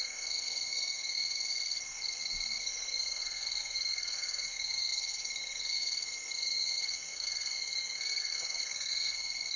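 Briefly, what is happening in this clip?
Chorus of frogs and insects calling.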